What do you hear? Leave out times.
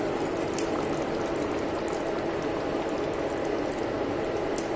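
Tomato and tamarind curry gravy simmering in a pan: a steady, low bubbling hiss, with a few faint soft ticks as the fish pieces go in.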